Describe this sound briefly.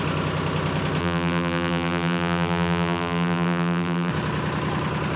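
Lister diesel engine that powers a ship's anchor windlass, running steadily.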